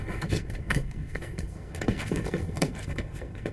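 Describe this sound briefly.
Three-week-old Goldador puppies scrambling around a plastic paddling pool: a steady scatter of scrabbling claws, rustling blankets and soft thumps.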